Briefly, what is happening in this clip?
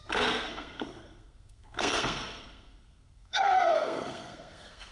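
Loaded Olympic barbell with rubber bumper plates hitting the rubber gym floor in a few heavy thuds.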